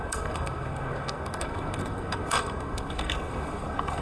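Small plastic clicks and snaps from hands handling the body of a white JJRC X6 quadcopter. The clicks are irregular, with a sharp one about a third of a second in and the loudest about two and a half seconds in.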